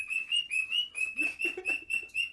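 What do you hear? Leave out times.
Cockatiel chirping.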